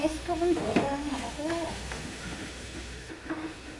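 Buffalo intestine sizzling as it is stir-fried for bhutuwa in a pan, with a utensil stirring and a few sharp clicks against the pan.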